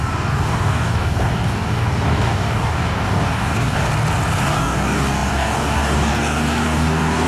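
Toyota V8 engine in a modified GAZ-63 truck running as the truck drives off-road. Its note changes about five seconds in.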